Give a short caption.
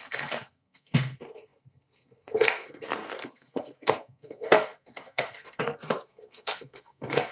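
A box of 2005-06 Fleer Ultra hockey cards being torn open by hand and its foil packs pulled out and crinkled.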